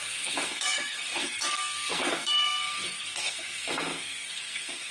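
Sliced onions sizzling in hot mustard oil in a metal kadai while a wooden spatula stirs them, with about half a dozen scraping strokes against the pan, a few followed by a brief ring from the pan. The onions are at the stage of being fried toward golden brown.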